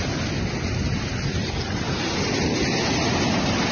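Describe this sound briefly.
Small surf waves washing up and foaming over wet sand at the water's edge, a steady rushing, mixed with wind buffeting the microphone.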